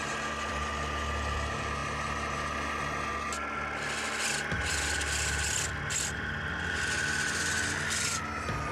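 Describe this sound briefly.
Electric RC truck motors whining steadily, with a low hum under them, as the tracked semi churns through mud.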